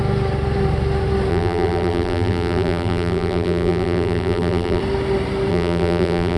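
Krone BigX forage harvester chopping grass and blowing it into a trailer, with a tractor running alongside. It is a steady, heavy engine drone with a constant whine held over it.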